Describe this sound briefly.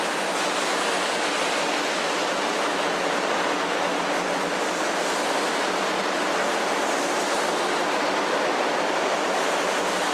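500 series Shinkansen pulling out of the platform and gathering speed past the listener: a steady rush that grows louder.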